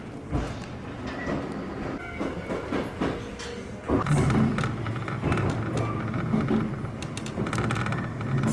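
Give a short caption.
Iyotetsu electric commuter train running, heard from inside the car.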